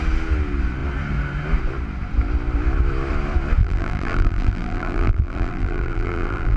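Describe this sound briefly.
Motocross bike engine heard from on board, revving hard and falling off again and again through the gears, with a heavy rumble of wind on the microphone.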